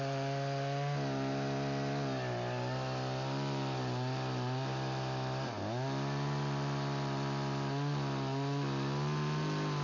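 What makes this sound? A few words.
chainsaw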